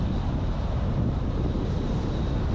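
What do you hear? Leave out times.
Steady road and engine noise of a car on the move, with wind buffeting the microphone.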